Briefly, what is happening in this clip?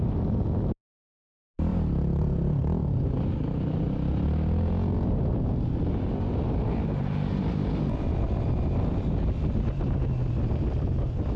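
Single-cylinder Yamaha WR250R engine heard from the rider's helmet camera, revving up and down again and again as the bike is ridden on the rear wheel, with wind rushing over the microphone.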